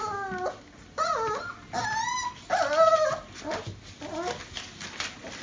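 Entlebucher puppy whining: about four high, wavering whines in quick succession, then a couple of fainter ones.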